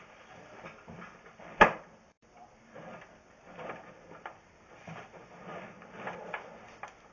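Handling noise as a sewer inspection camera's push cable is drawn back through the drain: irregular scraping and clatter, with one sharp knock about one and a half seconds in.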